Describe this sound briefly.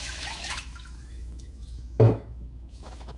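Kitchen cooking sounds: scattered knocks and clinks of utensils against pots and containers.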